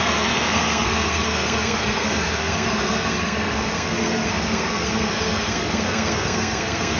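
Several two-stroke chainsaws running at once: a steady, loud mass of engine noise.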